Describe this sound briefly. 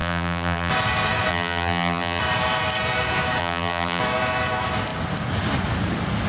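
CSX freight train of loaded steel-slab flatcars rolling past, with a steady heavy rumble of wheels on rail.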